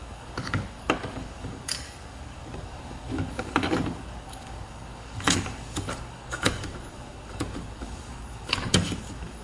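Irregular light metallic clinks and knocks as a cast-aluminium clutch side cover is handled and worked into place against the crankcase of a 1993 Honda CR125 engine.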